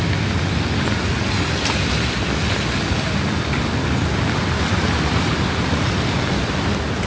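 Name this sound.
rain and traffic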